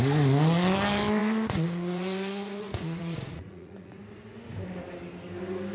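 Rally car engine accelerating hard out of a corner, its pitch climbing, with quick upshifts about one and a half and three seconds in, then fading as the car drives off. From about four and a half seconds in, the next car's engine grows louder as it approaches.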